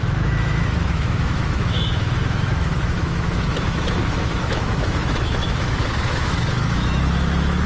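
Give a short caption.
Scooter ridden through city traffic.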